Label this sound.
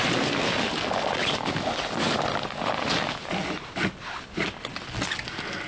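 footsteps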